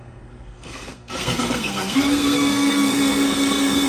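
Cordless drill starting up about one and a half seconds in, its pitch rising quickly and then holding a steady whine as it cuts a hole through a plastic body panel for the lower radiator hose.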